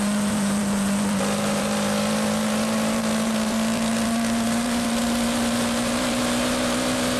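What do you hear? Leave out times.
Yamaha MT-125's single-cylinder four-stroke engine running at road speed, with wind and road rush.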